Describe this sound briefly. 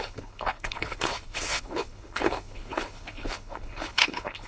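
A person chewing food close to a clip-on microphone: a quick, irregular run of mouth clicks, smacks and crunches.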